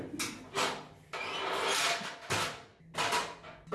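Footsteps and a metal stepladder being climbed: a few sharp knocks and rattles, with a longer scrape about halfway through.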